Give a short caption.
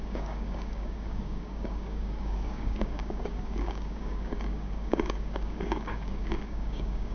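Crunchy fried chicken drumstick being bitten and chewed: crisp crunches of the coated skin come in clusters, with softer chewing between.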